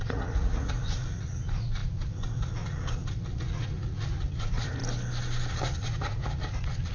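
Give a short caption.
Paintbrush bristles scratching and dabbing thick acrylic gouache onto grey sketchbook paper in many short, irregular strokes, over a steady low hum.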